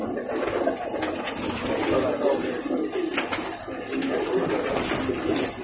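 A loft full of Banarsi fighter pigeons cooing, many birds at once in a continuous overlapping chorus.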